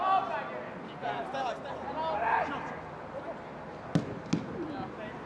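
Players shouting and calling on a training pitch, then two sharp kicks of a football in quick succession about two-thirds of the way through.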